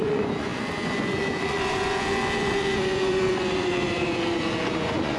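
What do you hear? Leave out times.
Yamaha R6's inline-four engine at high revs, its pitch rising and falling as the throttle is worked through the bends.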